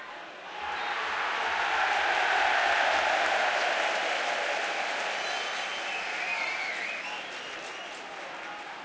Football-match Cheering Large-crowd Ambience .stereo
Loud cheer at the start and falls quickly
Recording of the football game at Wimbledon Stadium, sitting in the upper stands, the cheering crowd is rather distant leading to some losses high frequencies
Recorded in stereo with spaced A/B Omni
cheers, crowd, fans, football, game, match, shouting, soccer